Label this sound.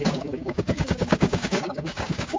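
hammering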